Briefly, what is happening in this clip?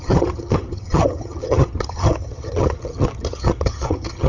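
Frost ice being bitten and chewed close to the microphone: a dense, continuous run of crisp crunches, with a few bites louder than the rest.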